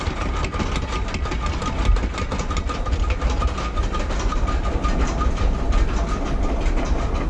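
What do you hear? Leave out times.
Suspended roller coaster train being hauled up its chain lift hill: a rapid clattering of the lift chain and ratchet with a steady whine.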